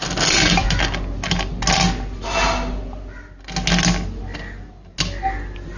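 Small coloured aquarium pebbles clicking and clattering against each other and the glass of an empty fish bowl as they are pushed around the base of a plastic plant, in about four short bursts.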